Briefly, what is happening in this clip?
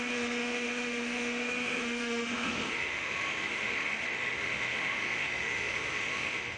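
Countertop blender running steadily, blending a smoothie of frozen berries and ice in almond milk.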